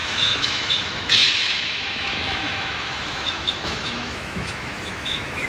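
Ice hockey play: skates scraping and carving on the ice with sticks clacking, and a sharp knock about a second in, with faint voices in the rink.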